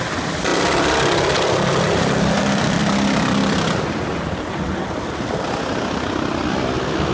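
Black Hawk-type military helicopter flying low overhead, a steady roar of rotor and turbine. It grows louder about half a second in as it passes close, then its high-pitched part drops away about three and a half seconds in as it banks off.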